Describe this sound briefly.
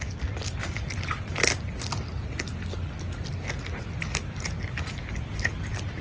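A fox chewing and crunching food picked from wood-chip mulch: faint, scattered crunches and clicks, with a few sharper clicks.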